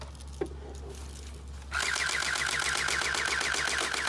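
Airsoft rifle firing a fully automatic burst: a rapid, even rattle of shots at about ten a second, starting about two seconds in.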